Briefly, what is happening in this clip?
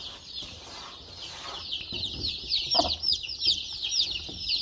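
A brood of young chicks peeping nonstop, a dense high chorus of short falling chirps.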